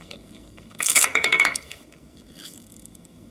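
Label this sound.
slime squirting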